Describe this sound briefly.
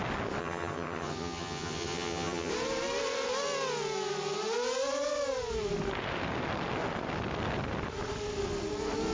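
Hexacopter's brushless motors and propellers whining in flight, heard close up from the frame, the pitch swinging up and down again and again as the throttle changes, over a steady rushing hiss.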